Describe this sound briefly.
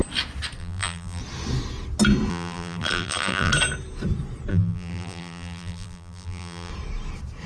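Metal hand tools and bolt hardware clicking and clinking as nuts are run onto a truck's upper control arm pivot bolts.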